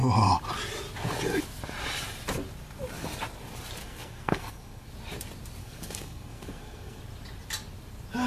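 A man laughs briefly, then a few faint scattered clicks and knocks, and near the end a short hum from him that falls in pitch.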